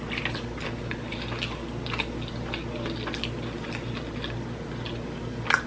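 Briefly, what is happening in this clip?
Close-miked chewing and mouth sounds of a person eating sushi, over a steady low hum. A few sharp clicks stand out.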